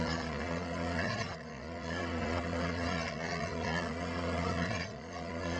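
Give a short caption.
Tracked skid steer's engine running steadily under load, driving the hydraulics of a Fecon Stumpex auger stump grinder as it bores slowly into a stump.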